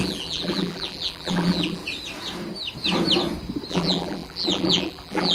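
Mother hen clucking in a steady run of low calls, calling her chicks, while the chicks peep with many short, high, falling chirps.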